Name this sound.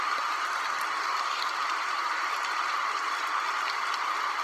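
hiss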